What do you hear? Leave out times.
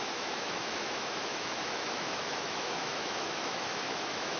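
La Salle Canyon Falls, a waterfall in a sandstone canyon, pouring with a steady, even rush.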